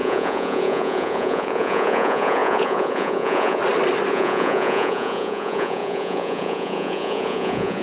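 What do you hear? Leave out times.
Motorcycle or scooter engine running steadily while riding along a street, a continuous drone over road and wind noise.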